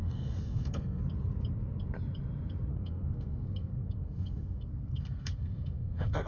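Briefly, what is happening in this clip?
Inside the cabin of a 2016 Maruti Suzuki Ciaz driving over a rough road: a steady low rumble with scattered knocks and rattles. The mechanic hears these as a rattling body noise and a small suspension noise that he suspects comes from a brake caliper.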